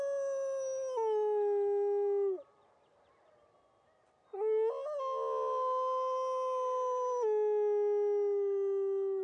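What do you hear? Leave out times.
A gray wolf howling.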